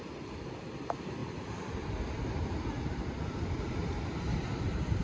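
Steady wash of ocean surf breaking on the shore, with wind buffeting the microphone. A single brief tick about a second in.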